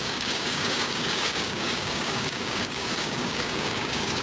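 Clear plastic polybags crinkling and rustling continuously as they are torn open and handled to pull out the clothing inside.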